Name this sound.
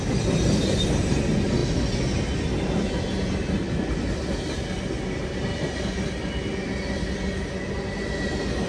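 freight train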